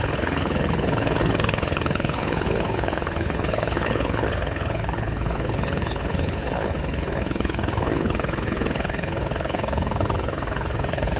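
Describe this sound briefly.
Helicopter hovering low over a lake, its rotor and engine running steadily while it dips a water bucket on a line to fill it.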